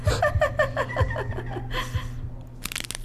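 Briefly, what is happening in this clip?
A man sobbing and gasping in pain: short, broken whimpering cries that fall in pitch.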